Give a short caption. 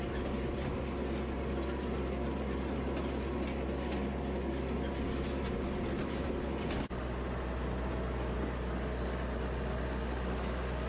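Yanmar compact tractor's diesel engine running steadily while an antique side-delivery hay rake clatters and rattles behind it, its ground-driven reel and tines turning.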